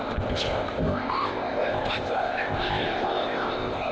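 Voices shouting over one another from ringside and the arena crowd during a boxing bout, with a few sharp thuds from the ring, the loudest about half a second and a second in.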